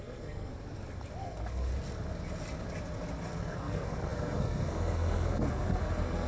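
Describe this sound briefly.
Engine of a vintage flatbed truck running as it drives up the street toward the microphone, a low steady rumble that grows louder as it nears.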